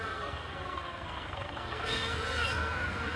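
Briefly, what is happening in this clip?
Electric hand planer running and cutting wood, its motor whine dipping and recovering in pitch with each push along the board.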